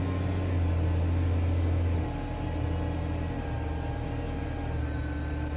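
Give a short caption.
JCB Fastrac's 6.6-litre diesel engine running out of gear, its revs easing down from about 1,900 to 1,400 rpm.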